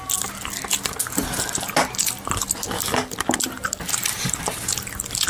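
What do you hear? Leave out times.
Scattered, irregular soft clicks and crunching as Play-Doh french fries are pressed into a Baby Alive doll's mouth.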